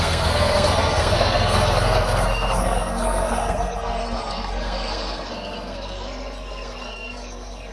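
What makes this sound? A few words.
reversing alarm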